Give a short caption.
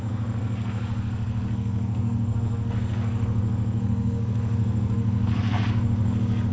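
A fishing boat's engine running steadily with a low drone, growing slightly louder.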